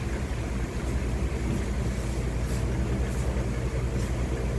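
A steady low machine-like hum runs throughout, with a few faint brief rustles now and then.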